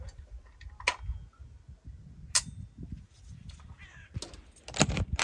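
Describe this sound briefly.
Rustling and handling noises of camping gear being packed away.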